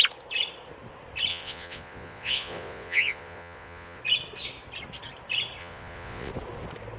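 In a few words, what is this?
budgerigar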